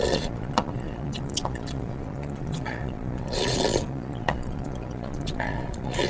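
Noodles being slurped from a spoon out of a bowl of soup, in three short slurps: one at the start, one around the middle and one near the end. Small wet clicks of eating and utensils fall between them.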